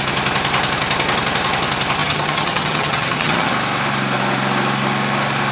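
Small air-cooled single-cylinder four-stroke engine, unmounted, running just after being started, with a fast, even knocking beat. About three and a half seconds in its note changes to a smoother, steadier run.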